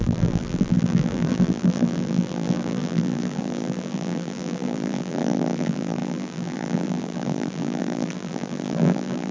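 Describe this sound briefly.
Ginger-and-white kitten purring steadily close to the microphone, with occasional soft rustles and bumps.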